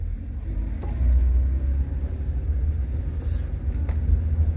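Car driving: a steady low rumble of engine and road noise, a little louder from about a second in.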